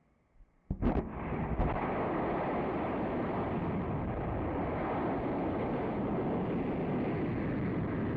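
Student-built rocket's motor igniting with a sharp crack about a second in and a second crack just after, then firing steadily and loudly as the rocket lifts off the launch rail.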